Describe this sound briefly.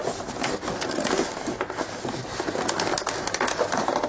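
Inflated long latex modelling balloons (260 size) rubbing against each other and against cotton gloves as they are pressed and twisted into shape: a quiet, irregular run of soft crinkles and creaks.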